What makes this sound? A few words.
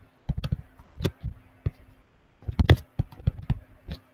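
stylus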